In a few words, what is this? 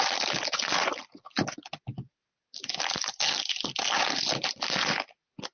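pack wrapper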